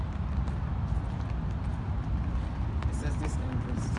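Steady low outdoor rumble, with a few faint footsteps on stone steps about three seconds in.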